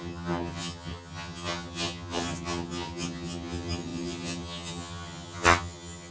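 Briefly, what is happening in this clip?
Light metallic clicks and scraping of a magneto puller being handled and fitted into a motorcycle's flywheel rotor by hand.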